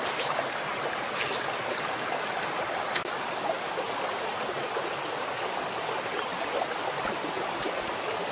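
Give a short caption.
Steady rushing of running water.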